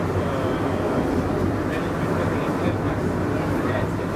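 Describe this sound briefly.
Penang Hill funicular car running on its rails as it climbs, a steady rolling rumble heard from inside the car.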